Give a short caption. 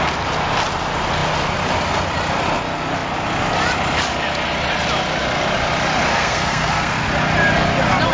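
Steady city street traffic noise from passing cars.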